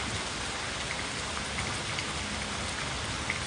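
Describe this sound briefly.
Steady rain falling: an even hiss with faint, scattered drop ticks that holds unbroken throughout.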